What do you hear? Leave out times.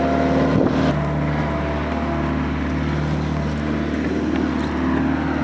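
Engine of a compact skid-steer loader running steadily.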